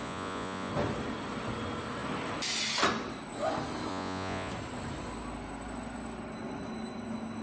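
Paper drum winding machine running, its rollers winding kraft paper onto a steel mandrel with a steady mechanical noise. A short, loud burst of hissing noise comes about two and a half seconds in.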